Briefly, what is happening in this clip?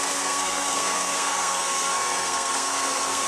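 Electric jet-drive unit running steadily at about half throttle: its brushless motor and impeller whine at one steady pitch over the loud rush of the water jet churning into a barrel.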